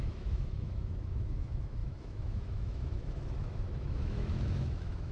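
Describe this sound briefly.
Wind buffeting the microphone of a camera moving along at skating speed: a loud, steady, gusting low rumble with a fainter hiss over it.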